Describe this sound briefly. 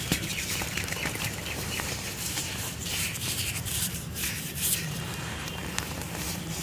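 Dry cement cones being crushed and crumbled by hand into powder: a continuous gritty crackling and crunching, with a few sharper cracks as chunks break.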